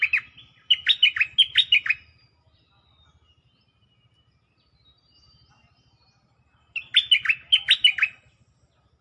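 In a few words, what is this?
bulbul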